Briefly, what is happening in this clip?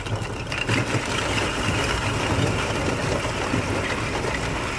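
Thaco Forland dump truck's diesel engine running.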